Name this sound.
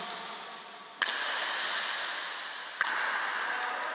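pelota ball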